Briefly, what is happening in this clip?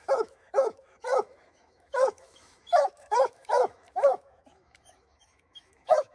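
Young coonhounds barking treed up at a raccoon in a tree.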